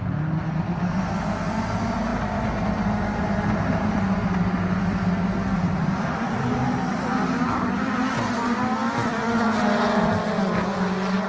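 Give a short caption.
Several rallycross race car engines revving together.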